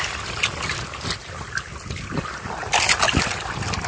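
Sea water lapping and splashing against a small outrigger boat's hull, with wind rumbling on the microphone and a few short splashes, the strongest about three seconds in.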